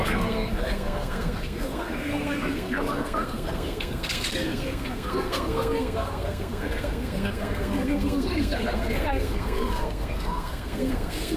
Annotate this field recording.
morgens auf dem wochenmarkt gang unter vordächern von verkaufsständen, soundmap nrw - sound in public spaces - in & outdoor nearfield recordings